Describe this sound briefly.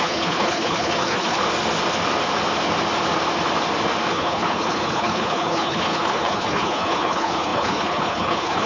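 Triple roller mill running steadily as it grinds Prussian Blue pigment into boiled linseed oil, a constant mechanical hum with a few held tones that does not change.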